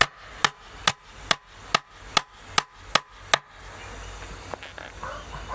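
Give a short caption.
Hammer driving nails into a wooden board lid on top of a hollow log section.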